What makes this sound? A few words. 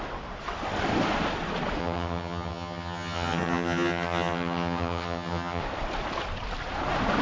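sea waves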